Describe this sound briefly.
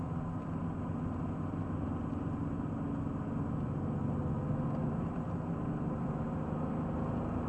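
Pontiac Fiero's mid-mounted engine heard from inside the cabin under hard driving, its note changing pitch several times as revs rise and fall through the gears, over steady road and wind noise.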